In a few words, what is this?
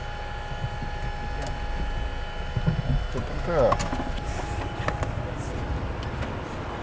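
traffic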